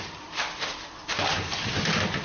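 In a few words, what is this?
cat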